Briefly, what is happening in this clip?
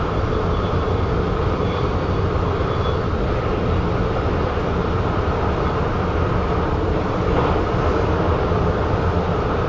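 VIRM double-deck electric train running on the line, heard from the driver's cab: a steady rumble of wheels on rail and running gear.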